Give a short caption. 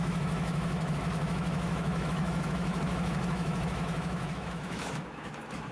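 De Havilland DHC-2 Beaver's Pratt & Whitney R-985 nine-cylinder radial engine being started: a whine rising in pitch as it cranks.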